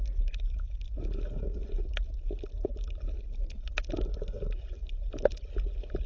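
Underwater ambience: water bubbling and gurgling, with many scattered small clicks over a steady low rumble.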